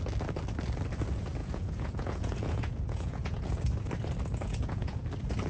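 Scissors snipping and tent fabric crinkling as a hole is cut in a tent's chimney panel: many small irregular clicks and crackles over a steady low rumble.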